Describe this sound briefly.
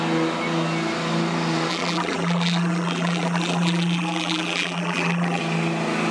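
Diesel 4x4 pickup truck's engine held at high revs under full load while it drags a weighted pulling sled, its pitch staying steady and loud.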